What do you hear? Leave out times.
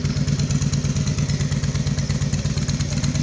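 Harley-Davidson touring motorcycle's V-twin, fitted with D&D Billet Cat mufflers and an Andrews 460 cam, idling steadily about two minutes into a cold start. The loud exhaust note is even throughout, with no revving.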